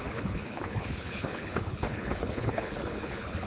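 Mountain bike descending a rough dirt trail at speed: a continuous low rumble of tyres on the ground, with frequent small knocks and rattles from the bike as it goes over bumps.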